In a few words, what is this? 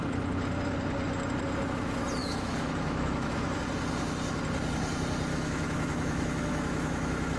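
pump engine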